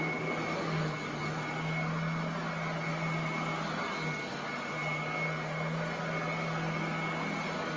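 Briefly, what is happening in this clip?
Royal commercial upright vacuum cleaner running steadily while pushed over carpet: a constant rush of air with a high, steady whine from the motor.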